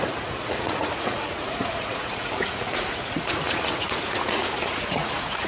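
Irregular sharp taps and knocks, a few each second, over a steady background hiss.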